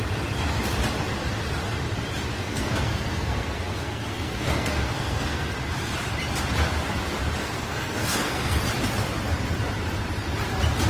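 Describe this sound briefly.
Double-stack intermodal freight train's well cars rolling past.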